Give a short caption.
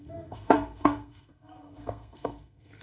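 A hand squishing and slapping a wet semolina dough in a glass bowl in quick, irregular strokes, with light knocks against the bowl.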